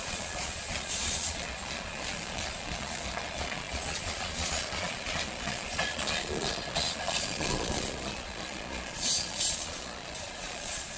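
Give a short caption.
Freight train of loaded flatcars rolling past close by.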